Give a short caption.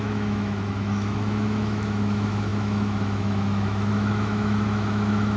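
Caterpillar D6R XL bulldozer's diesel engine.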